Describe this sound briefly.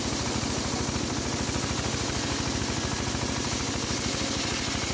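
Homemade engine-driven circular table saw running steadily while ripping sengon wood planks.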